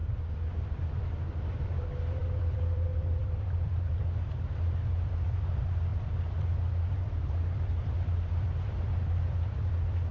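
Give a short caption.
Pontoon boat's engine running under way, a steady low rumble mixed with wind and water noise on the bow camera.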